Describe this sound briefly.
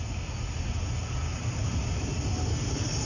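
A diesel-hauled passenger train passing close by: coaches roll past with steady wheel and rail noise.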